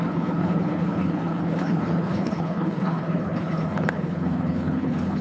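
Route bus engine running steadily, heard from inside the passenger cabin, with road and tyre noise. The engine note shifts slightly about three and a half seconds in, and there is a single sharp click at the same point.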